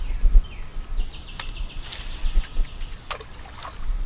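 Wind rumbling on the microphone outdoors, with a few short high chirps and a sharp click about one and a half seconds in.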